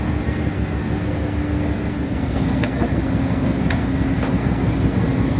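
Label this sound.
diesel locomotive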